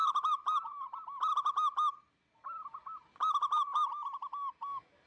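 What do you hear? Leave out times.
Zebra dove (perkutut) cooing.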